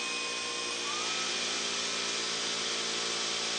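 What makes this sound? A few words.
vacuum cleaner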